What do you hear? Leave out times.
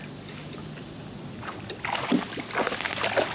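A hooked bass splashing at the surface beside a kayak, in a run of short splashes.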